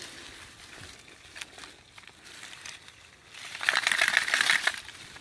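Crunching and rustling as stiff burnt power cable is handled on dry leaves and grass: scattered clicks, then a loud burst of crunching from about three to four and a half seconds in, and one more short crackle near the end.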